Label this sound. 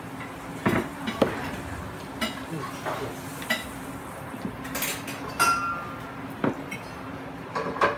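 pots and pans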